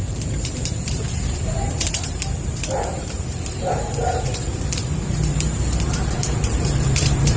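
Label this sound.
plastic tape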